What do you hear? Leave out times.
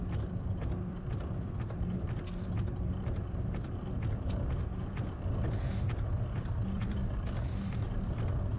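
Bicycle being ridden along a trail: a steady low rumble of tyres and wind, with frequent irregular clicks and rattles from the bike.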